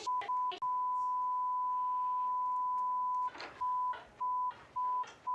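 Broadcast censor bleep: a steady beep tone laid over a woman's shouted swearing. It cuts in and out in short pieces, with snatches of her yelling between them, and runs unbroken for nearly three seconds starting about half a second in.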